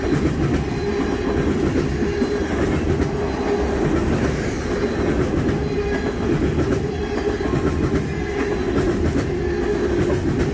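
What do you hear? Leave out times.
Railroad tank cars of a freight train rolling past close by: a steady rumble of steel wheels on rail with a regular clickety-clack.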